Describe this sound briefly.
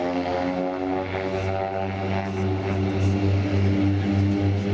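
De Havilland Canada DHC-6-100 Twin Otter floatplane's two Pratt & Whitney PT6A turboprops and propellers at takeoff power as it accelerates across the water.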